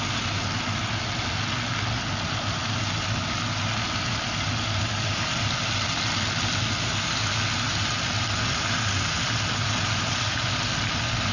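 Hot oil sizzling steadily in a saucepan as floured chicken pieces deep-fry, with a steady low hum underneath.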